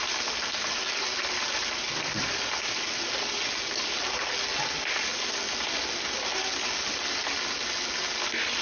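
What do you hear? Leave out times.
Rump steak sizzling on a hot ridged grill pan: a steady frying hiss with occasional sharp pops.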